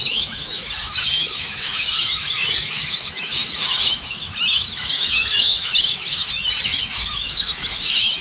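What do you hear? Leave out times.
Many birds chirping at once: a dense, continuous chorus of quick, high-pitched calls overlapping one another.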